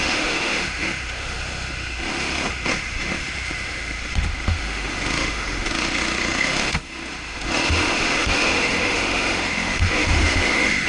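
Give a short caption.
KTM 150 XC-W TPI's fuel-injected 150 cc two-stroke engine being ridden on a dirt trail, revving up and down as the throttle opens and closes, heard from on the bike.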